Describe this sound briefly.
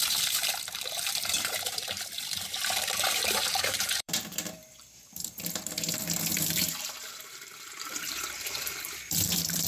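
Tap water running into a metal pot of rice as the rice is rinsed before cooking.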